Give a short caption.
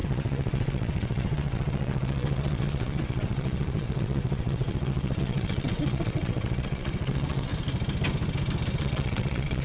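Motor scooter engine running steadily close by.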